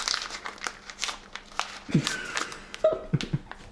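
Crinkling and crackling of a spice packet being folded and pressed shut, with a few short vocal sounds about halfway through.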